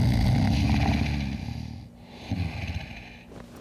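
A man snoring: one long snore that is loudest at its start and fades out, then a second, quieter snore about two and a half seconds in.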